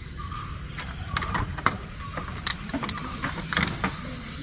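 Irregular knocks and clatter from a man in a wooden canoe working a fish trap over the side, over a steady low rumble. The knocks start about a second in and come unevenly, with a loud one just before the two-second mark and a cluster near the end.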